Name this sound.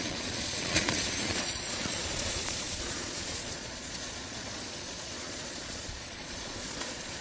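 chemical fire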